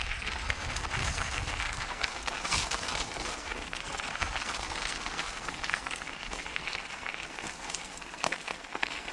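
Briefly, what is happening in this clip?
A mountain bike being ridden along a dirt trail.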